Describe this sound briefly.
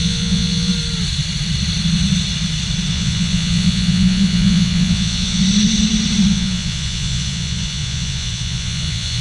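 Wind buffeting the camera microphone and the zip line trolley's pulleys whirring along the steel cable during a fast ride, fading gradually as the ride slows.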